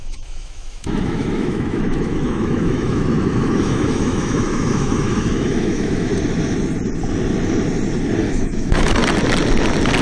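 Small gas-canister backpacking stove lit about half a second in, then burning steadily under a pot with a loud rushing sound. For a few seconds near the end, louder rustling joins it.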